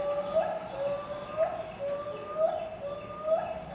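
A repeated bird call, about once a second: a held tone that swells and rises briefly each time, four times over.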